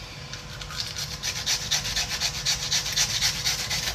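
Kitchen knife cutting through a green pepper held in the hand, in quick rhythmic strokes of about five a second. The strokes start about half a second in and stop near the end.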